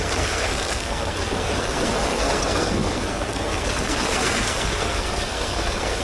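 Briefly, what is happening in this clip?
Small waves washing onto the shore.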